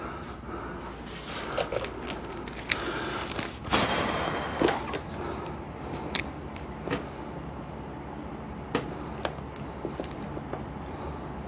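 Scattered metallic clicks and clinks of tools and bolts as the top bellhousing bolts come out. About three and a half seconds in, a 3/8-inch impact wrench runs in a short burst of under a second, spinning out a bolt that has already been loosened.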